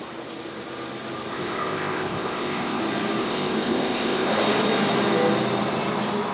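Canadian Pacific diesel locomotive and coal train passing close, with engine hum, a steady high whine and rail noise. It grows louder to a peak about two-thirds of the way through, then fades near the end.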